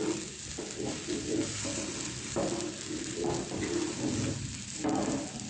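Egg-and-bread omelette sizzling in oil on a nonstick pan while a perforated metal spatula cuts through it, with a few short scraping strokes against the pan.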